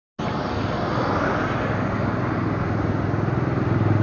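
Motorcycle engine running steadily on the move, mixed with a constant rush of air and road noise; the sound cuts in about half a second in.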